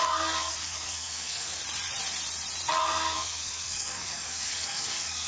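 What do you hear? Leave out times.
CNC vertical mill cutting aluminium under flood coolant: a steady hiss over a low hum.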